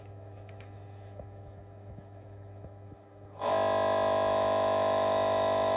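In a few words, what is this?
electrical buzz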